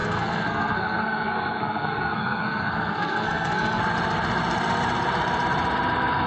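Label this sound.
diesel locomotive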